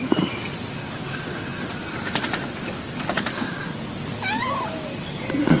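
One faint, short animal call that rises and then falls in pitch about four seconds in, with a few faint knocks and a louder thump near the end.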